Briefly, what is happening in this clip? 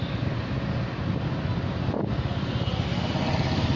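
A motor vehicle's engine runs steadily on the move, with road noise, through city traffic. Short vehicle horn toots sound several times.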